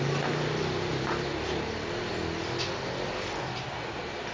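Steady low engine hum over a haze of background noise, the hum fading after the first second or so, with a few faint clicks.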